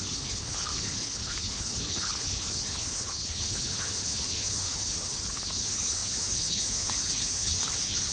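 Outdoor ambience: a steady high insect drone over a low rumble, with faint scattered steps.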